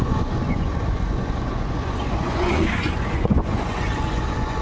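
Wind rumbling on the microphone and road noise from a moving vehicle, steady throughout, with a brief knock about three and a half seconds in.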